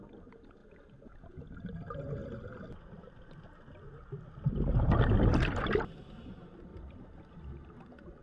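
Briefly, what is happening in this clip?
Scuba regulator exhaust bubbles gurgling and rushing past an underwater camera in three bursts.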